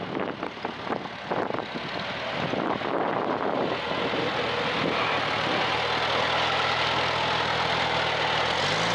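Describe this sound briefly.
1956 International 300 Utility tractor's four-cylinder engine running.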